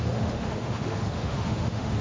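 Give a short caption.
Ocean sounds: a loud, steady rush of sea and waves with no breaks, over a low steady hum.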